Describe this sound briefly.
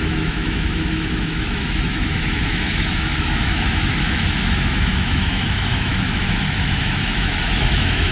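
Road traffic rumbling steadily.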